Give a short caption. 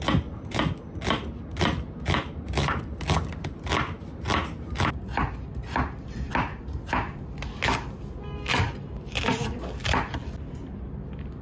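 Chef's knife slicing carrot on a wooden cutting board.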